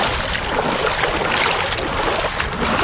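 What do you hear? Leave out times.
Shallow seawater splashing and sloshing with many small crackling splashes, over a low rumble of wind on the microphone.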